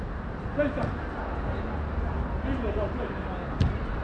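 Players' voices calling faintly across an outdoor soccer pitch over a steady low rumble, with one sharp knock near the end.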